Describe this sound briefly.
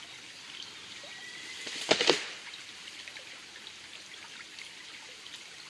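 Shallow woodland stream trickling over stones, a steady soft rush.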